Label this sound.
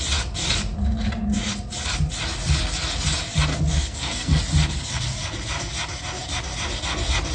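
sandpaper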